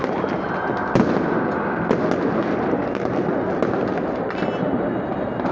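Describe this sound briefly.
Fireworks salute shells bursting in a dense, continuous barrage: overlapping bangs and crackles with frequent sharper reports.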